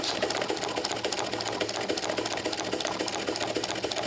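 Model marine twin-cylinder live steam engine running at a slow tick-over, a quick, even clicking and chuffing of its cylinders and valve gear as it runs smoothly with the steam valve only cracked open.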